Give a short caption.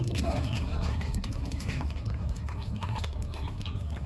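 Dog chewing and gnawing a raw meaty bone, with many irregular clicks and crunches of teeth on bone.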